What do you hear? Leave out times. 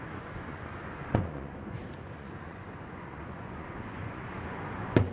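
Aerial fireworks shells bursting.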